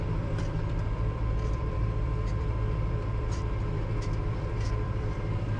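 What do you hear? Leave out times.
Valtra N91 tractor's diesel engine running steadily under ploughing load, heard from inside the cab.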